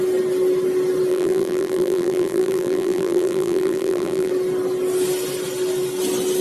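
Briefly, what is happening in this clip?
A stir-fry of long beans and fried tofu sizzling in an uncovered wok.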